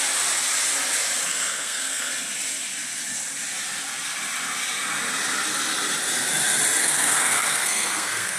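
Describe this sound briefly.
Lionel Rock Island switcher model locomotive running on the layout's track under transformer power.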